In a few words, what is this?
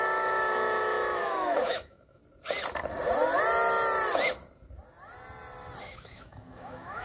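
hydraulic pump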